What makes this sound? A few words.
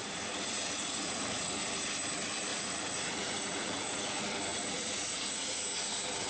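aircraft engine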